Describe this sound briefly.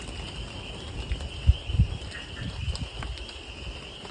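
Night outdoor ambience: a steady, high-pitched insect chorus with light rain pattering.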